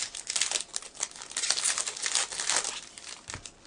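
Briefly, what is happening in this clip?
Plastic-foil trading-card pack wrappers crinkling and tearing as packs are opened and handled, in repeated bursts of rustling with a few short soft knocks between them.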